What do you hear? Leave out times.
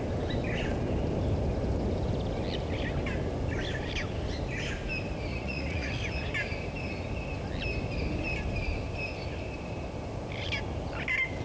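Wild birds calling.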